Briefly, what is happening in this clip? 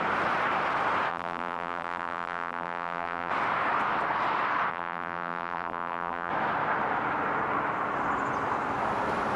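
Union Pacific rotary snow plow at work, a steady rushing roar as its rotating blade blows snow.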